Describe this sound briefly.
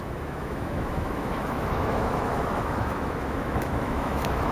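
A car passing by on a road.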